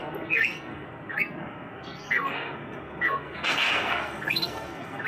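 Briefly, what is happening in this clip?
Caged canary chirping.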